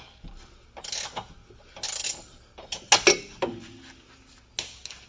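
Ratcheting wrench clicking in short, uneven runs as it works a bolt on a Ford Focus rear camber arm loose.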